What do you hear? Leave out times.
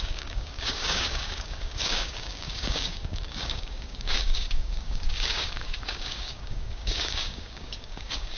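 Twigs burning in a Solo Stove wood-gas camp stove.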